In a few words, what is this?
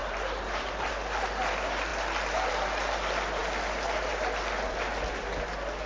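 audience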